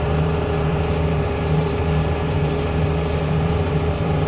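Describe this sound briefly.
Grimme GZ potato harvester at work behind a Case 5150 Pro tractor: a loud, steady drone of the tractor engine and the harvester's driven webs and elevator, with a fast, even pulsing.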